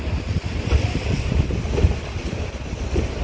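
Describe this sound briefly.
Wind buffeting the microphone.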